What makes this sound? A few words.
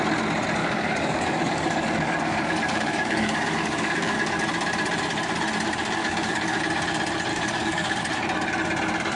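tractor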